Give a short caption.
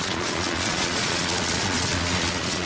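Loose plastic food-prep gloves rustling as fruit is handled over a steady hiss of background noise.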